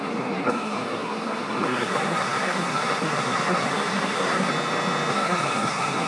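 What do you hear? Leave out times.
Bosch stand mixer's motor running steadily as it mixes pretzel dough with the flour just added. It starts suddenly.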